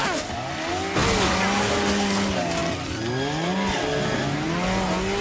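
Snowmobile engines revving, their pitch repeatedly rising and falling, with a sudden crash-like burst about a second in.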